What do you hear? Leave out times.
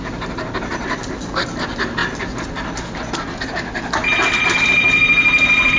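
A Carolina Dog and a collie play-fighting close up, panting, with many quick clicks and scuffles from their mouths and claws on a tile floor.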